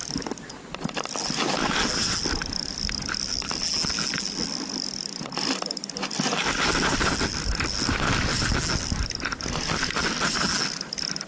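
Spinning fishing reel being cranked, a quick ticking whir from its gears and line roller, with wind rumbling on the microphone.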